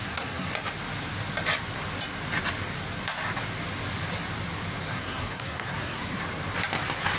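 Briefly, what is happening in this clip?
Pork-wrapped vegetable rolls sizzling in oil in a frying pan, with metal tongs clicking against the pan as the rolls are turned.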